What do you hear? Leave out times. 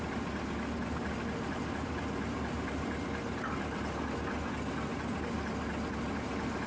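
Diesel engine of heavy logging machinery running steadily at low revs.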